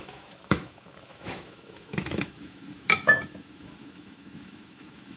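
A wooden spatula knocks against the skillet twice, followed by a few softer clatters. About two and a half seconds in, a glass pan lid with a metal rim is set down on the skillet with two clinks, one of them ringing briefly. After that comes a faint steady low sound of the thick milky sauce simmering under the lid.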